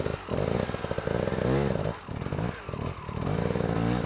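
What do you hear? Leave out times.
Hard enduro motorcycle engines revving and blipping hard on a steep forest climb, pitch jumping up and down with the throttle, mixed with knocks and clatter of the bikes over roots and rocks.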